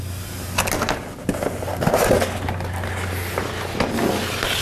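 Hands handling laminating film and tape: light plastic rustling with a few soft clicks and knocks, over a faint steady low hum.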